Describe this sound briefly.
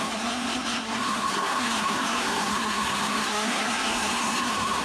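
Motor-driven chaff cutter (forage chopper) running steadily and chopping grass stalks fed into it for cattle feed. The whine shifts a little in strength as armfuls of stalks go through.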